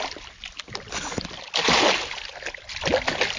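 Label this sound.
fish splashing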